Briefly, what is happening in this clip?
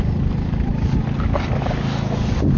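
An engine running steadily nearby, a low, even hum, with a few short knocks and rustles from hands working fishing line.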